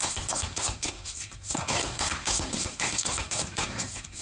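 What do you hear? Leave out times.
Tarot cards being shuffled overhand from hand to hand: a quick patter of card clicks and slaps that comes in bunches with short pauses between them.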